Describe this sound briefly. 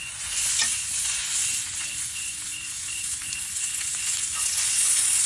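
Copperhead snake meat sizzling in a pan over campfire coals while it is stirred with a utensil.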